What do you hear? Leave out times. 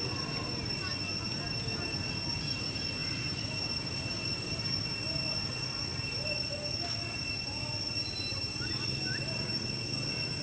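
A steady high-pitched whine held on one pitch with overtones, over a low rumble.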